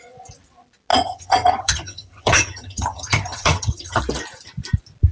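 A spoon stirring thick semolina batter in a glass bowl, clicking and scraping irregularly against the glass as added water is worked in to thin the batter.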